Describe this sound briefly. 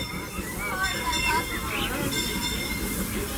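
Disneyland Railroad train behind steam locomotive Fred Gurley #3 running along the track, heard from aboard.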